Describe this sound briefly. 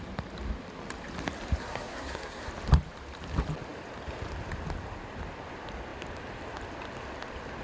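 Steady rushing wash of the flooded Danube flowing fast.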